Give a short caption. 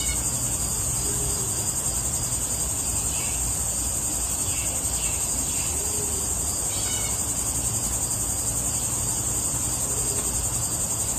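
Insects droning steadily at a high pitch, with scattered short chirps and a low steady hum underneath.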